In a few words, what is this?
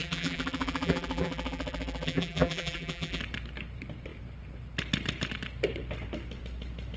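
paintball marker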